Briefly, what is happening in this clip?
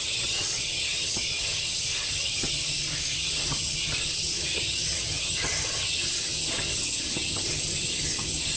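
Cicada chorus: a steady high hiss with a shrill ringing tone and rapid pulsing.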